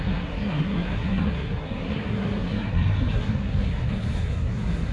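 Wind buffeting an outdoor microphone as a steady, uneven low rumble, with faint short rising and falling whines from the electric motors of small RC scale crawlers driving some distance off.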